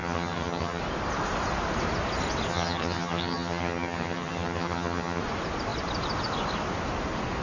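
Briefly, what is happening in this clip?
Steady wind and distant traffic noise.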